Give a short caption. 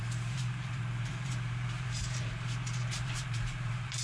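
A steady low machine hum.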